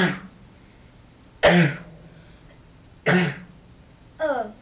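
A boy coughing hard, three sudden coughs about a second and a half apart, the middle one the loudest, then a short falling groan near the end.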